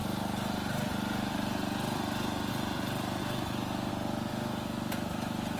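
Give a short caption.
1989 Dynamark 11/36 lawn tractor's 11 hp engine running steadily.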